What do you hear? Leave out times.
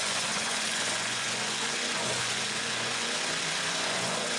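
Several unmuffled demolition-derby car engines running and revving in a dirt arena.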